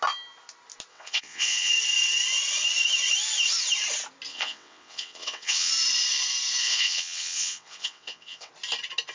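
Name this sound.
electric drill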